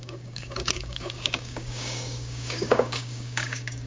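Scattered light clicks and knocks of hands handling a telephone and its plug while the phone on the line is swapped over, over a steady low hum.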